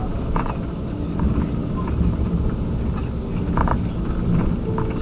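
Converted camper van driving slowly over a rough, patched lane, heard from inside the cab: a steady low engine and tyre rumble with a few short knocks and rattles as it rides the bumps.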